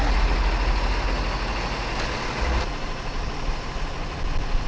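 A large truck's diesel engine idling steadily.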